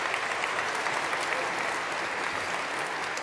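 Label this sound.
applause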